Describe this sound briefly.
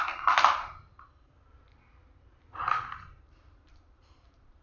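Small plastic balls clattering against each other and a clear plastic box as a hand rummages through them.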